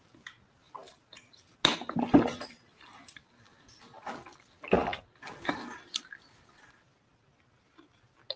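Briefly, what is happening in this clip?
Close-miked eating sounds: separate bites and bouts of chewing on a series of novelty foods, including a glossy red jelly, with wet, squishy and crunchy mouth sounds.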